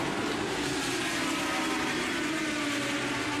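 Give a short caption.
Race car engine sound, revving up in repeated rising sweeps as it climbs through the gears, one run after another.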